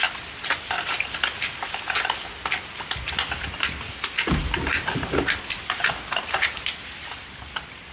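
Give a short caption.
A pony licking and mouthing a hanging Uncle Jimmy's lick: soft wet licking with many small clicks.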